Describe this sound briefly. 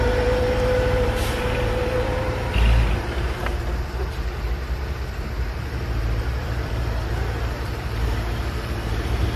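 Diesel engines of a D20 crawler bulldozer and a dump truck running under load.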